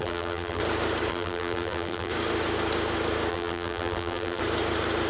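Mazda B2600 pickup's four-cylinder engine idling steadily, heard at the tailpipe of a custom stainless steel exhaust with a Magnaflow XL muffler and a Vibrant Ultra Quiet resonator.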